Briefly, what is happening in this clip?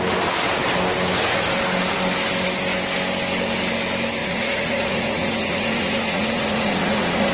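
Wood crusher, a screen-type hammer-mill grinder, running and crushing wood waste fed into its hopper: a steady hum over a loud rushing noise.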